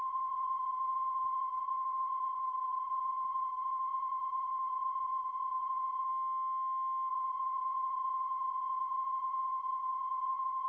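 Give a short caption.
Steady, high-pitched line-up test tone recorded with colour bars on a videotape.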